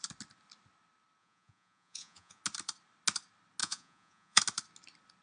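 Typing on a computer keyboard: a quick run of keystrokes, a pause of about a second and a half, then scattered keystrokes with a few harder key presses.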